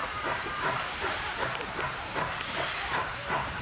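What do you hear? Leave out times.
Victorian Railways K class steam locomotive K163 working along, its exhaust beating in a quick, steady rhythm over hissing steam, heard from a carriage window behind the engine.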